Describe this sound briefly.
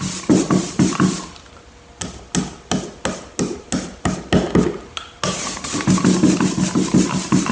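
Hand ink roller (brayer) rolled back and forth over an inked relief printing block: runs of quick, repeated rubbing strokes with short pauses between them.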